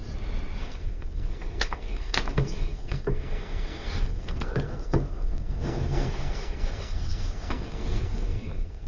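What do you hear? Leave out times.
Handling noise from a hand-held camera being moved and repositioned.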